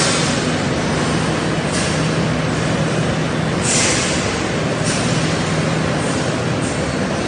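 Sausage production line machinery running: conveyors and cutting machines make a steady mechanical hum and din, with short hissing bursts every couple of seconds.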